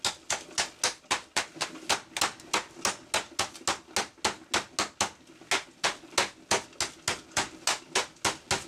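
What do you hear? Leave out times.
Meat tenderizer mallet pounding pork chops through plastic wrap on a cutting board.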